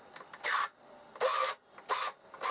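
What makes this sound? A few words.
power drill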